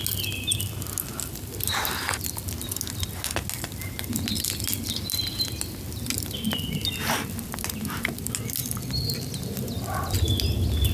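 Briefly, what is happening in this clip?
Irregular sharp clicks and crackles throughout, with a bird chirping a few times.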